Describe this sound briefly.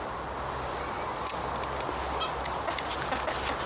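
Chickens clucking.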